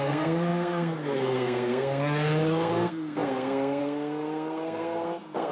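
Lancia Stratos HF Group 4's mid-mounted Ferrari Dino V6 accelerating hard away from the start, revving up through the gears, with upshifts about three and five seconds in.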